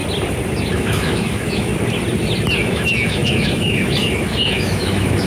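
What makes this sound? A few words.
jet airliner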